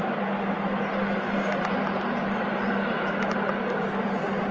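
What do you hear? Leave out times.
Steady outdoor background rumble with a low steady hum under it, and a few faint short ticks scattered through it.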